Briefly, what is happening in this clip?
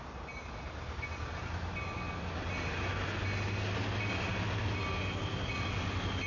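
A low rumble growing gradually louder, with a short high tone repeating steadily above it.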